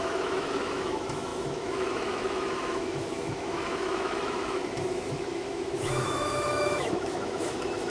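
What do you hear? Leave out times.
Vertical inkjet cutter plotter printing.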